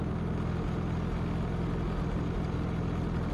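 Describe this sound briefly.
Allis-Chalmers farm tractor's engine running at a steady, unchanging speed. The owner says this engine is not running the greatest.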